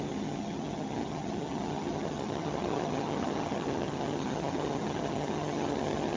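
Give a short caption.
Ocean surf breaking and washing up a sandy beach: a steady, continuous rush of heavy waves and foam.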